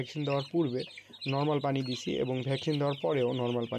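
A man's voice talking, with a brooder full of broiler chicks peeping behind it.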